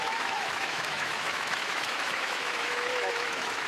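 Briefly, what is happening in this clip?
Large arena crowd applauding steadily, with a few high voices calling out above the clapping.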